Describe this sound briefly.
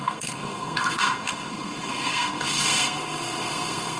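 Electrical plug being pushed into a power-strip socket: a few small scraping clicks.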